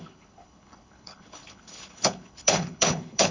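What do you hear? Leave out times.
Light hammer taps, struck with the side of the hammer, driving a part back onto the armature shaft of a Hornby model train motor.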